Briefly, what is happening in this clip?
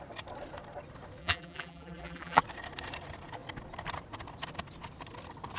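Parts of a Briggs & Stratton recoil starter being handled and assembled: the coiled steel recoil spring and the pulley click, tap and scrape against the red metal housing.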